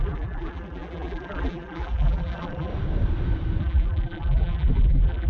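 Landing airliner's jet engines whining, a faint high tone gliding slowly downward, under heavy wind buffeting on the microphone that is the loudest part and swells about four and a half seconds in.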